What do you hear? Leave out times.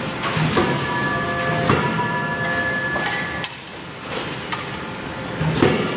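Forging roll machine working a hot billet.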